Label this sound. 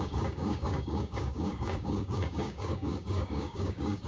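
hand saw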